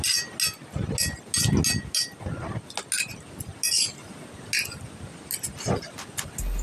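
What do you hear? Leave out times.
A metal spoon clinks and scrapes against a glass plate again and again in short sharp strikes, mixed with mouth sounds of chewing.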